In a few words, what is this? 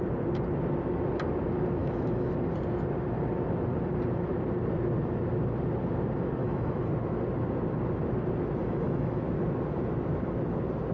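ship engine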